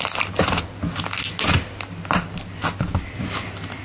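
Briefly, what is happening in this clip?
Blue slime being stretched and squished by hand, giving off irregular sticky crackles and small tearing clicks.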